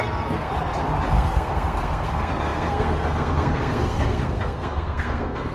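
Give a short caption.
Mid-American machine-room-less traction elevator.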